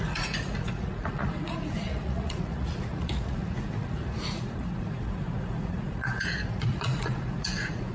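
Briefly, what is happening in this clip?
Metal spoon and chopsticks clinking against an earthenware soup pot and dishes while eating. Scattered clinks.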